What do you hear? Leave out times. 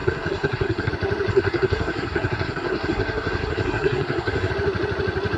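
A vehicle engine idling steadily, with an even, rapid firing pulse and no change in speed.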